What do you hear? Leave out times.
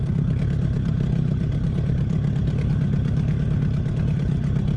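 Boat's outboard motor running steadily at low trolling speed, a constant low drone with no change in pitch.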